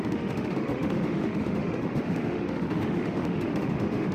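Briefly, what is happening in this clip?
Fireworks display.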